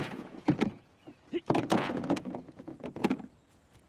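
Several separate knocks and scuffs as a small rowing boat and its oars are handled and shoved across grass. There are a few short effort noises from a voice about one and a half seconds in.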